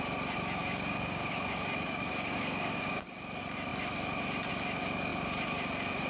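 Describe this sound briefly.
Wood fire crackling under chicken wings grilling on a metal grate, over a steady engine-like hum.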